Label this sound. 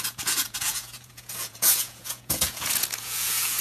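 plastic bag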